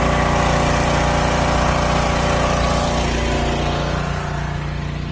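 Gas-engine pressure washer running steadily and super loud just after being started. It gets a little quieter over the second half.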